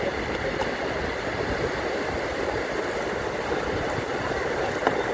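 Sea surf breaking and washing up the beach: a steady rushing noise.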